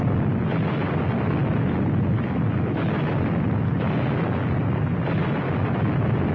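Aerial bombs exploding: a loud, continuous deep rumble of overlapping blasts, with no single sharp bang standing out.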